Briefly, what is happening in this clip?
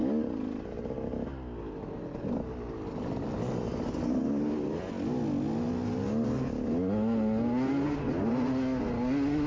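Dirt bike engines running and revving, the pitch swinging up and down again and again.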